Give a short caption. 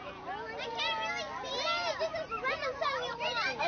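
A group of children talking and calling out over one another, with high-pitched voices overlapping and no single voice standing out.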